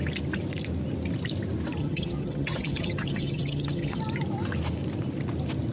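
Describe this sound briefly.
Water scooped by hand from shallow standing water and splashed over a potted bonsai on a rock, with many irregular drips and splashes falling onto the leaves, rock and water surface.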